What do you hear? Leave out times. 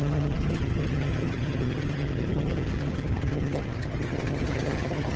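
Off-road 4x4 engine running steadily under way.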